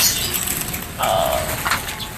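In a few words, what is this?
rustling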